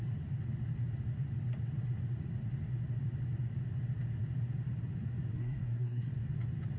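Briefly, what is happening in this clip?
Steady jet airliner cabin noise in cruise flight: a loud, even low drone from the engines and airflow, heard from inside the cabin, with a faint steady high whine above it.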